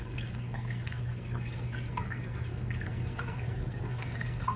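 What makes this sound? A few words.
room hum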